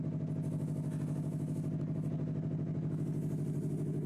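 Drift car engine idling steadily and loudly, an even unchanging pulse.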